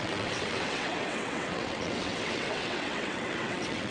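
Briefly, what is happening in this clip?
Double-stack container train's well cars rolling past close by: a loud, steady rumble and clatter of steel wheels on the rails.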